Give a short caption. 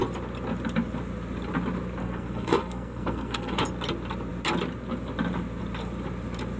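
JCB 3DX backhoe loader's diesel engine running steadily as the backhoe bucket digs into rocky soil, with loose stones scraping and clattering against the steel bucket in sharp, irregular clicks and knocks.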